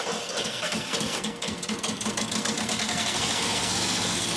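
Kubota B6000 tractor's two-cylinder ZL600 diesel being started after a fuel injection timing job: it turns over with a quick, rhythmic chugging, catches about three seconds in and settles into a steady idle.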